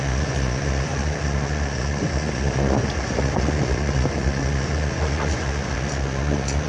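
A steady low engine drone runs unchanged throughout, with a faint steady whine above it.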